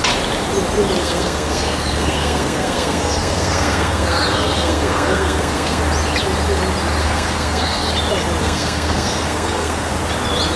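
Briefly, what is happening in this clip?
Small birds chirping over a quiet outdoor background.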